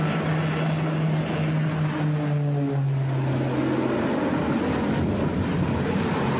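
Twin-engine propeller plane flying low past, its engines droning with a steady hum over a rushing noise. The hum drops in pitch about three seconds in and then gives way to the rushing noise.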